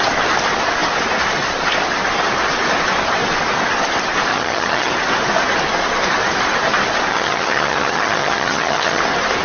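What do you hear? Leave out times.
Steady rain falling: an even, unbroken hiss with small drop ticks scattered through it.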